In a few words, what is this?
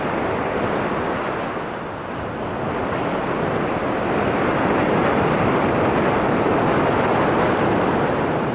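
ocean waves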